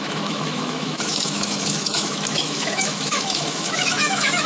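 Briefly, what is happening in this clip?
Breaded chicken breast frying in hot oil in a pan.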